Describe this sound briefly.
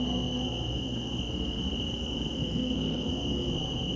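Crickets calling in a steady night chorus, a continuous high-pitched trill that starts after a brief silence, over a low background hiss.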